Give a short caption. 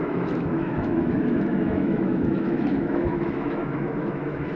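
A steady mechanical drone that starts abruptly and holds, a low hum with a rushing hiss over it.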